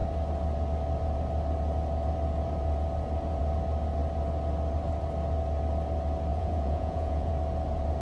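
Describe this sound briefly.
NABI 42-BRT transit bus heard from inside the passenger cabin.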